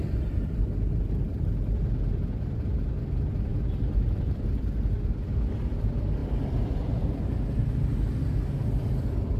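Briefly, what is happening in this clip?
Truck engine running with road noise while driving, a steady low rumble.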